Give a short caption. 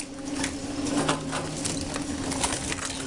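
Industrial twin-shaft shredder and its feed conveyor running: a steady motor hum under irregular cracks, knocks and crunches as small metal items are torn up between the cutter discs.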